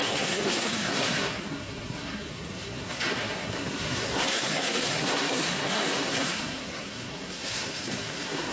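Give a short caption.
Freight cars, covered hoppers and boxcars, rolling past at close range, their wheels clicking over the rail joints.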